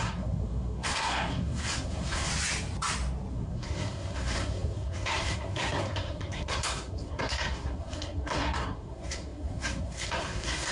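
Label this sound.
bicycle freehub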